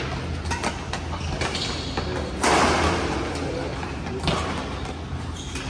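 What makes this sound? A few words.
badminton racket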